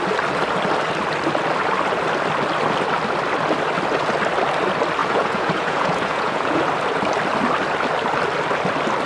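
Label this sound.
stream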